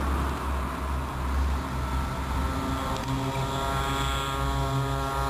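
The small two-stroke engine of a 49cc pocket bike runs at a steady high-pitched buzz. It stands out clearly from about two and a half seconds in, over a low rumble, with a few low thumps near the end.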